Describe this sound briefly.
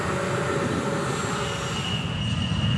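A-10 Thunderbolt II's TF34 turbofan jet engines running on the flight line: a loud, steady rush with high whining tones.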